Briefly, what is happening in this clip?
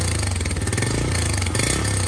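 Honda CB150F's 150 cc single-cylinder four-stroke engine running after a fresh start, heard close up at the exhaust muffler.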